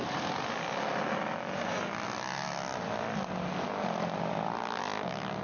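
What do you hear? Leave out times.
Several motorcycle engines revving through the gears while racing on an ice track, their pitch rising and falling continually as the bikes accelerate out of turns and back off into them.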